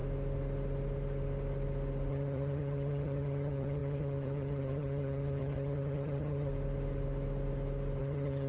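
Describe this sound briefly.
John Deere road grader's diesel engine running at a steady speed, heard from inside its cab.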